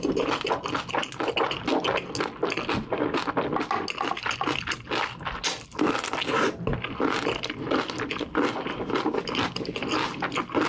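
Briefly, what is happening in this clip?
Close-miked wet chewing of a mouthful of bibimbap with crunchy radish salad and young-radish kimchi: a dense run of small crunches and wet mouth clicks.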